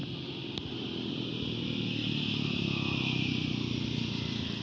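Outdoor background noise: a steady low rumble with a higher hiss that swells in the middle and fades again, and a single sharp click about a second in.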